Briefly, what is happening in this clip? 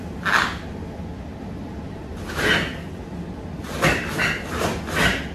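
Quick karate strikes and blocks swishing, with the cotton karate uniform snapping.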